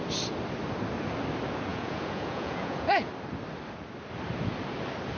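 Ocean surf breaking and washing up on a sandy beach, a steady rush with wind buffeting the microphone. A brief high-pitched shout cuts through about three seconds in.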